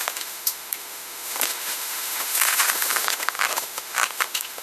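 Footsteps scuffing over a rocky cave floor: a handful of short, irregular scrapes and light knocks.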